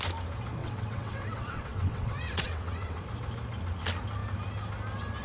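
Hands working in wet mud and shallow water while groping for fish, with three sharp slaps or splats, over a low steady hum.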